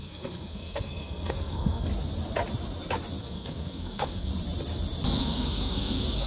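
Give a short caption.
Steady high-pitched insect chorus outdoors.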